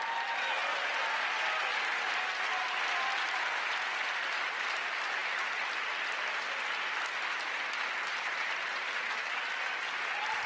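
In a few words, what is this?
audience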